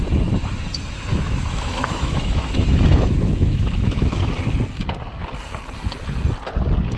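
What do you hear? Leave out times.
Wind rushing over a GoPro action camera's microphone on a mountain bike riding a dirt trail, with irregular knocks and rattles from the bike over the ground.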